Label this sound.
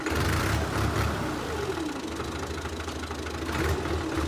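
tractor engine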